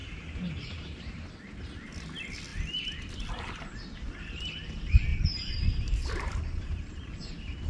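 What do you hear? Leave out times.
Several songbirds chirping and whistling in quick short phrases over a low rumble.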